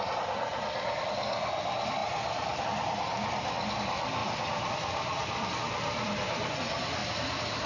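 HO-scale Broadway Limited model of Southern 610 steam locomotive running past, its onboard sound chuffing about two to three times a second over the steady rumble of the wheels and coaches on the track.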